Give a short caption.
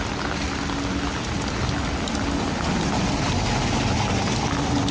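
Heavy rain pattering on an umbrella, many drops ticking over a steady rushing downpour, with a faint low city hum beneath.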